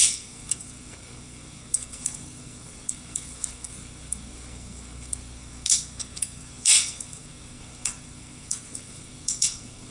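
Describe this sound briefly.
Sharp plastic clicks and snaps as a thin plastic pry tool is levered into the casing seam of a Plantronics Voyager Edge Bluetooth headset.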